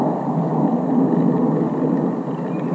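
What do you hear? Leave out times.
Steady low rumbling noise that swells and fades.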